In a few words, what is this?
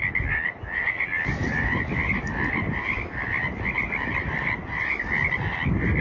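frog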